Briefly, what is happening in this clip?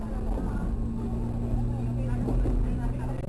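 A JR West 103 series electric train running, heard from its cab.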